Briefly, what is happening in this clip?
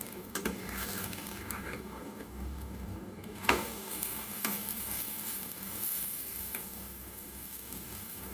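An omelette sizzling in a frying pan as a steel spatula scrapes and knocks against the pan to fold it.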